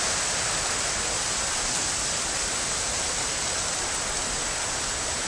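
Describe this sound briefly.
Steady, even hiss of a trail camera's microphone and outdoor background, with a faint, thin, high steady tone over it.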